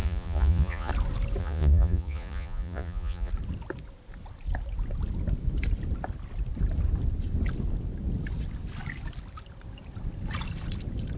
Sound recording by Zoe Soto. Wading in Kunkel Lake near the boathouse, Ouabache State Park, Bluffton, IN. Recorded at an Arts in the Parks Soundscape workshop at Ouabache State Park, Bluffton, IN. Sponsored by the Indiana Arts Commission and the Indiana Department of Natural Resources.
Bluffton, IN, USA, April 2019